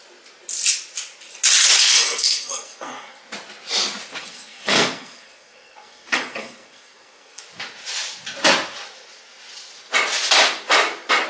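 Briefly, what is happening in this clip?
Irregular clicks, clatters and knocks of objects being handled.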